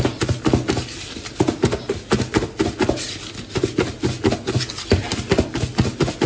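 Chicken strips and flour being shaken hard in a lidded plastic tub: a fast, uneven run of thuds and knocks, several a second, as the pieces are thrown against the walls and lid.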